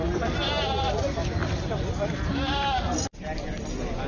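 Goat bleating twice, two quavering calls, one about half a second in and one near three seconds, over the chatter of a crowd.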